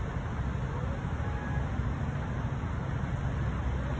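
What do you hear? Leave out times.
Steady road traffic noise: a constant low engine rumble under an even wash of road noise, with no separate events standing out.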